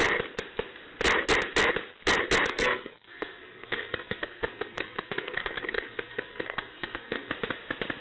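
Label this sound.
paintball marker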